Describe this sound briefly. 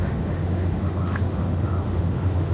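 Distant birds calling, a string of short faint rising-and-falling calls, over a low steady rumble.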